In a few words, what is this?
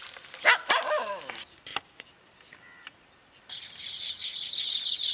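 birds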